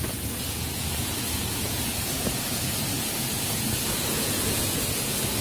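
Steady rush of a mountain stream flowing over rocks, with one sharp thump right at the start.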